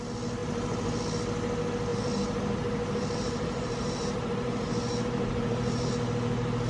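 Carrier 3-ton R-410A central air-conditioner condensing unit running in cooling, a steady hum with the rush of the condenser fan.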